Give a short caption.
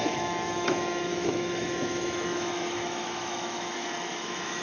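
iRobot Roomba 780 robot vacuum running, its suction fan and brush motors making a steady whirring hum.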